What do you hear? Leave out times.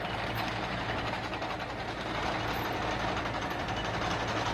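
Airbus A330 jet engines on final approach.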